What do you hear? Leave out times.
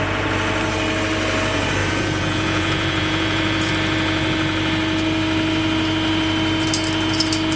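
John Deere 317 skid steer loader's diesel engine running steadily at high throttle, heard from the operator's seat.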